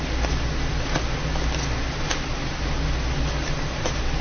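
Football trading cards being handled and flipped through by hand, giving scattered faint clicks and flicks of card stock over a steady low hum.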